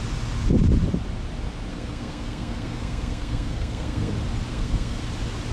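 Wind gusting on the microphone, a low buffeting noise that is strongest about half a second in, with a faint rustle of leaves.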